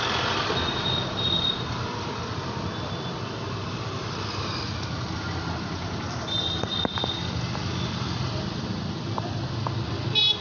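Busy street traffic: engines of passing buses, motorbikes, scooters and auto-rickshaws, with short horn toots about a half to one and a half seconds in and again about six and a half seconds in. A brief sharp high sound near the end is the loudest moment.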